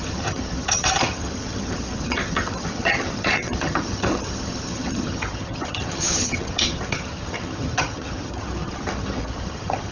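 Scattered light clicks and taps of a soldering iron tip and a metal pick against an amplifier circuit board as capacitors are desoldered. A sharper click comes at the start, a double click about half a second in, and a short scratchy noise about five and a half seconds in.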